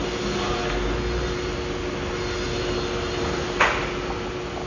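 Steady workshop hum with one constant tone, broken by a single sharp knock a little under four seconds in.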